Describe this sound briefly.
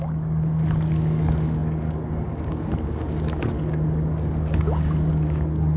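Small boat's outboard motor running at a steady cruising speed, a constant low drone, heard from aboard the moving boat.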